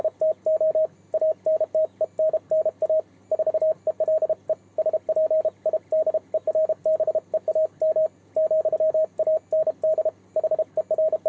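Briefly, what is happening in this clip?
Morse code on a transceiver's CW sidetone: a steady tone of about 600 Hz keyed on and off in quick dots and dashes, sent with a home-made 3D-printed single-lever paddle, over a faint steady hum.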